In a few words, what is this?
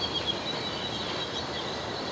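bird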